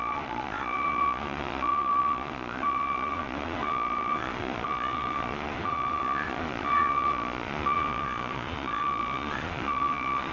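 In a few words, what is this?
reversing alarm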